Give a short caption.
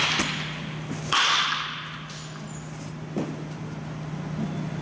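Baseball bat hitting pitched balls during batting practice in a large indoor hall.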